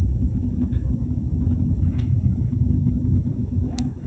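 Passenger train running at speed, a steady low rumble heard from inside the carriage.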